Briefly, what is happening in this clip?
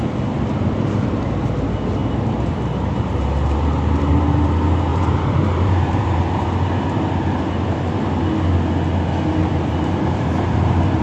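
Steady city traffic noise.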